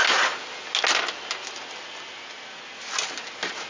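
Hands firming loose, chunky orchid potting mix around a small plant in a thin clear plastic pot: a brief rustle, a couple of sharp clicks about a second in, then faint crackling and rustling.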